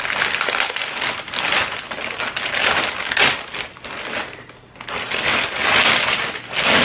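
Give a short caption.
White plastic poly shipping mailer crinkling and crackling as it is pulled and torn open by hand, with sharp snaps of the plastic. There is a short lull.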